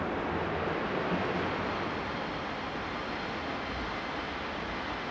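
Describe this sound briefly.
DB class 110 electric locomotive running past, a steady rushing noise that eases slightly as it goes.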